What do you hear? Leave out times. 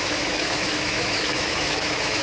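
Kajjikayalu (stuffed maida-dough pastries) deep-frying in hot oil: a steady sizzle and bubbling that gradually gets louder.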